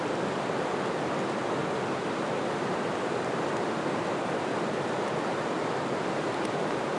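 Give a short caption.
Small waterfall pouring in thin strands down a mossy rock face and splashing onto the rocks below: a steady, even rush of falling water.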